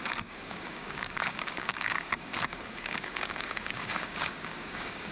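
Irregular sharp crackles and clicks, most frequent through the middle, over the steady rush of a river.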